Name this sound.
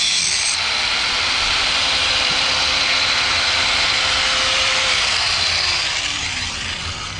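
angle grinder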